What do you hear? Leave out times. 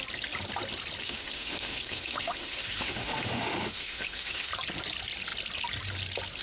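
Water from a small rock waterfall trickling and pouring steadily into a shallow pond, with a couple of brief louder swells of splashing.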